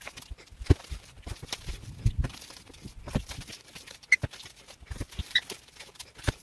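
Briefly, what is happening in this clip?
Spiced minced-meat mixture being squeezed and shaped by hands in disposable plastic gloves: faint, irregular squelches and pats, with small taps as the shaped pieces are set down on a tray.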